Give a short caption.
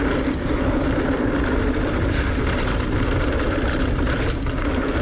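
Mountain bike descending a dirt trail.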